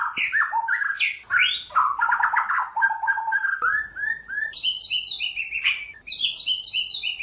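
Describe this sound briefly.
White-rumped shama (murai batu) singing.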